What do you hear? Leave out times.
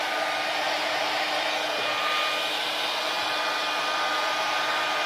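Handheld hair dryer running steadily, a continuous rush of air with a steady whine, blowing across wet acrylic paint on a canvas.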